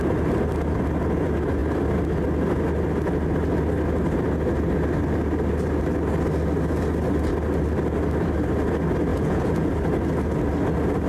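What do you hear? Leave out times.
Jet airliner cabin noise in cruise: an even, deep drone of engines and rushing airflow heard from inside the passenger cabin.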